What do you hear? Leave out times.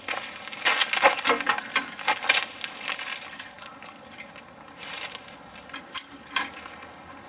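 Scattered clicks, clinks and rattles of a Can-Am HD 3500 winch's cable and hook being pulled out by hand off the free-spooled drum.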